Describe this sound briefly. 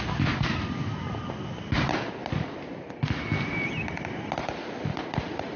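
Fireworks going off: an irregular string of sharp bangs and crackles, a few loud reports standing out among many smaller pops.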